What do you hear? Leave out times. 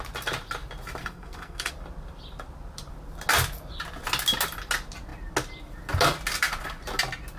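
Sheet-steel desktop PC case being stripped by hand: irregular metallic clicks, clinks and knocks as a screwdriver, screws, cables and drive cages are worked loose.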